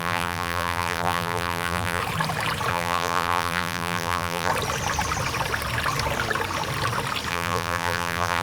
乾溪, 成功里, Puli Township - Small streams
Small streams
Zoom H2n MS+XY